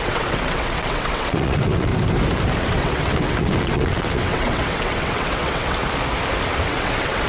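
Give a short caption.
Steady rainfall.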